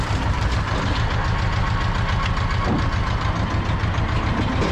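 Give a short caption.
Ursus C-330 tractor's two-cylinder diesel engine running steadily with an even pulsing beat, heard from inside the cab.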